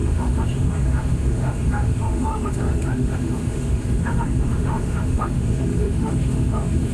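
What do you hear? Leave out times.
Turboprop airliner's engine and propeller drone heard inside the cabin during the landing rollout on the runway.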